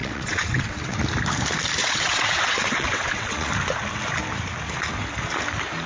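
A dog running through a shallow, gravelly river channel, its feet splashing in the water, with wind rumbling on the microphone.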